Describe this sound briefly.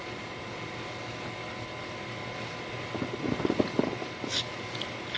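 Steady hiss with a faint electrical hum: the noise floor of the recording.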